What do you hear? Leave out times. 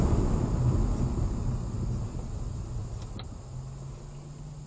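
Police radio scanner.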